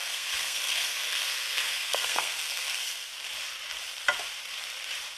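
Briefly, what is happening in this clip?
Sliced onion and cabbage sizzling in oil in a frying pan, stirred with a wooden spatula that knocks and scrapes against the pan now and then.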